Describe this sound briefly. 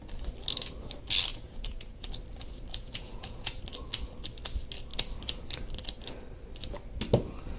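Screwdriver driving the pivot screws of a Civivi Crit folding knife: a run of small, sharp metal clicks and taps at an uneven pace.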